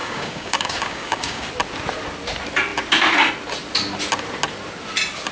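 Footsteps on a wooden floor with scattered light clicks and taps, irregular, with a slightly louder cluster about two and a half seconds in.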